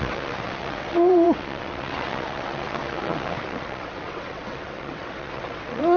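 Steady wash of surf and wind, broken by short wordless vocal exclamations from a man: a brief one at the start, a held one about a second in, and a rising-then-falling one near the end.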